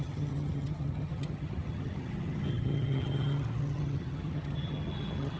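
Low, steady rumble of motor traffic, swelling about three seconds in and again near the end.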